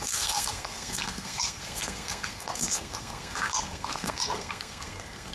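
Puppy chewing a raw chicken piece with bone and cartilage: faint, irregular crunches and clicks of teeth on bone.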